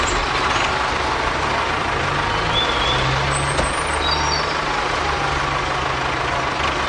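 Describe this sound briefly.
A vehicle engine running steadily under a constant hiss.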